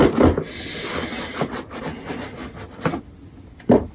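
Cardboard retail box being opened by hand: a few sharp taps and scrapes as the lid comes off, then faint scratchy cardboard sliding, and a single knock near the end.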